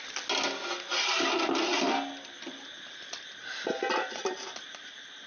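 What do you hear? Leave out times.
Metal utensils clinking and scraping against aluminium cooking pots.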